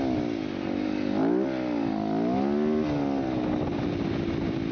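Motorcycle engine pulling hard through soft dune sand, heard from on the bike. Its pitch rises and falls several times as the throttle is worked, then holds steadier near the end.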